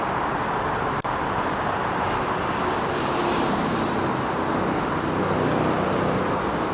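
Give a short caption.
Stockholm commuter train passing close by on an open bridge.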